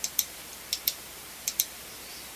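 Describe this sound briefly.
Clicks from working a computer mouse and keyboard.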